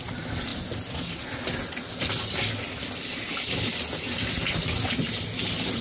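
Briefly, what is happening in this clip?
Tap water running and splashing while a dog is washed in a bath.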